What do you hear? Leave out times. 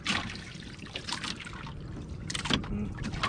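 Sea water lapping and trickling against the hull of a small outrigger boat, with a few light knocks and clicks.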